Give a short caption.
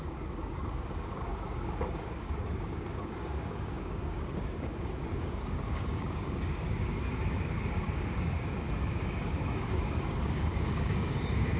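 Slow-moving test train passing, wheels clicking now and then over the rail, with the diesel engine of the class 37 locomotive propelling it at the rear growing steadily louder as it draws near.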